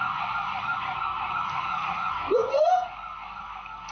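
Ambulance siren in a rapid yelp, its pitch sweeping up and down about four times a second. About halfway through, a short rising whoop is the loudest moment, and the siren is a little quieter after it.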